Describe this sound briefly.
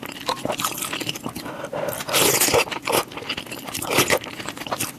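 Close-miked ASMR eating of Indian curry: chewing and wet mouth sounds with many irregular clicks, crunches and scrapes.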